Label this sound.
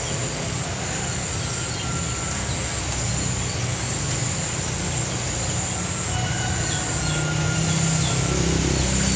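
ambience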